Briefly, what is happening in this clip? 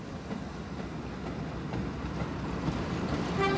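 Subway train running through the station, its rumble growing steadily louder.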